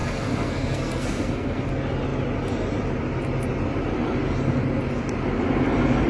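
Kalka–Shimla toy train's diesel engine running with a steady low drone, swelling slightly near the end.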